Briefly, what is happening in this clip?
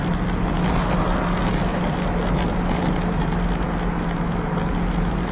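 Plymouth Volaré's engine and road noise while driving at a steady pace.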